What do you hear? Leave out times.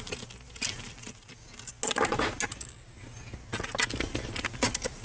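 Small metal precision screwdriver clicking and scraping in the screw heads as screws are backed out of a laptop's rear edge: scattered small clicks and taps.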